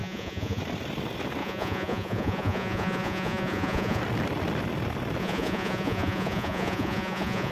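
Weichai WP4.6 four-cylinder diesel engine of a crawler excavator running steadily, heard up close in the open engine bay, loud.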